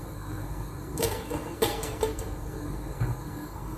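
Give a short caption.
A few light knocks.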